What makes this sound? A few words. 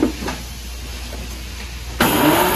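mixer grinder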